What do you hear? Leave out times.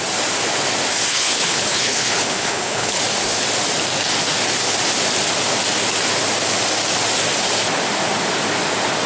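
Banks of water spray nozzles drenching a car body in a water-leak test booth, a steady hiss of spray and water drumming on the bodywork.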